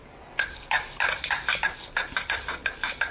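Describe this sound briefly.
Soldering iron tip scrubbed rapidly back and forth against a metal scouring pad, a fast scratchy metallic rasping in two long bouts with a pause between. This is cleaning a blackened, oxidised tip that will not take solder.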